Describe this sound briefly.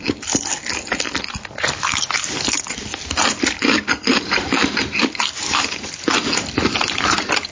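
Close-miked eating of sauce-coated fried chicken with a thin crisp batter: irregular wet, sticky crunching and chewing.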